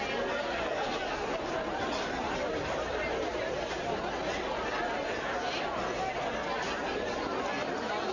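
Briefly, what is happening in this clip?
Crowd chatter: many people talking at once, an even, unbroken murmur of overlapping voices.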